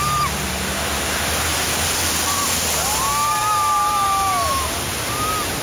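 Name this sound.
flooded ford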